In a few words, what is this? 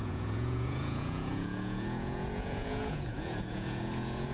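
motorcycle engine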